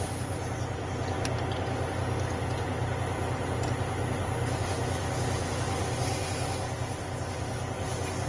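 Semi truck's diesel engine idling steadily with a low, even hum, with a couple of faint clicks as an air chuck is worked onto a tire valve stem.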